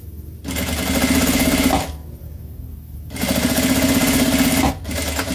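Industrial lockstitch sewing machine stitching a seam in two runs of about a second and a half each, with a pause between them, then a few light clicks near the end.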